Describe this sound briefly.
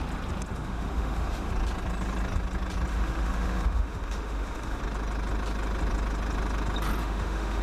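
Steady engine-like running, loud and even, with a rough knocking texture.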